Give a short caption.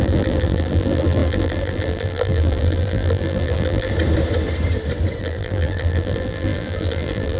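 Steady low rumble with a hiss of wind and water and frequent sharp clicks, picked up by a camera on the foredeck of a sailing yacht driving through rough sea.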